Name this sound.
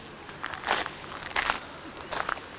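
footsteps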